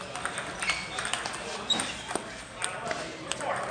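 Table-tennis balls clicking off paddles and the table in an irregular run of sharp ticks, from this table and the tables around it, with people talking in the background.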